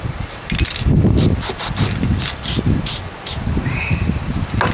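Aerosol spray can squirted in several short bursts of hiss at an outboard carburetor, followed near the end by one sharp metallic click.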